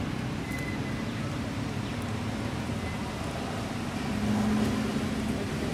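A motor vehicle engine running steadily with a low hum, swelling a little about four and a half seconds in.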